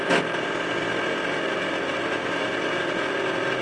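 Tormach 8L CNC lathe running steadily, its spindle turning an aluminum bar while the tool rounds off the bar's end under flood coolant. A brief sharp click about a third of a second in.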